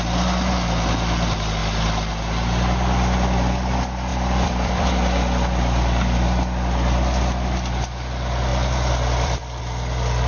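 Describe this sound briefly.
Engine of an International tractor running steadily as it pulls a wagon loaded with firewood.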